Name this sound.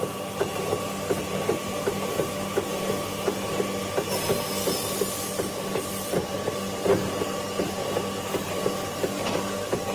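boring machine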